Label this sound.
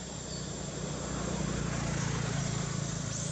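engine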